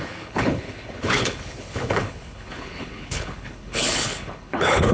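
Soft footsteps on a carpeted floor, a muffled thud about every two-thirds of a second, with some handling rustle and a louder bump near the end.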